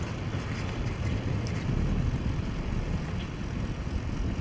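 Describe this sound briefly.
Bicycle ride on a paved road: a steady, unevenly fluctuating low rumble of wind on the microphone and tyre noise.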